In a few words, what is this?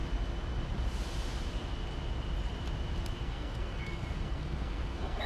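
metal detector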